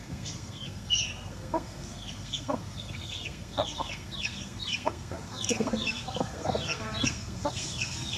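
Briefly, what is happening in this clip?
Chickens clucking while foraging, with many short, high, falling chirps through much of it.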